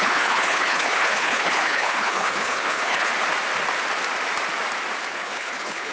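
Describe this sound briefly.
Audience applauding.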